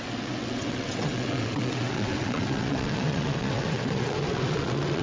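A steady machine hum with a fan-like rush, growing louder, with a few light knocks about one and two seconds in.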